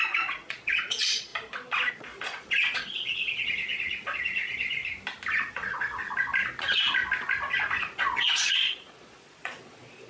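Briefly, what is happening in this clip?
Budgerigar chatter: a fast stream of short chirps and warbling.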